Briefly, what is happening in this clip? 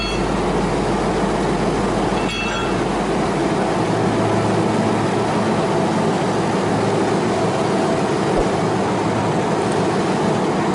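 Sri Lanka Railways M4-class diesel locomotive idling with a steady rumble.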